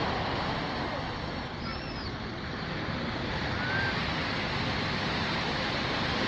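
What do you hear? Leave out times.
Surf washing onto a sandy beach, a steady rush that swells, eases and swells again.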